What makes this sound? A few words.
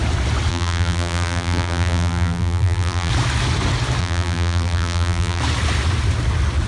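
waves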